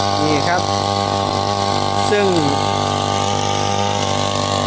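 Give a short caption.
Motorized crop sprayer running at a steady, even hum while weed killer is sprayed from its wand onto weedy grass in a rice paddy.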